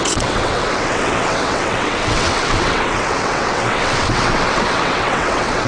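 A steady rushing noise with a slow swishing sweep to it, broken by a few soft knocks.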